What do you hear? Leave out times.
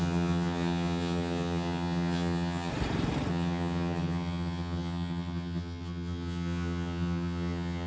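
Motorcycle engine running steadily while being ridden, with a broad rush of noise over it.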